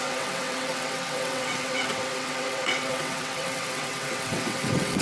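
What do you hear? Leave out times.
A steady electrical hum.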